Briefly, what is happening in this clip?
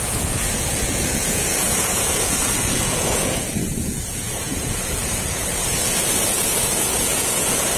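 Small sea waves breaking and washing up a sandy beach.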